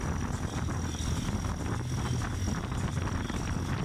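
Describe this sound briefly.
Motorcycle engine running steadily as the tricycle rides along, mixed with road and wind noise.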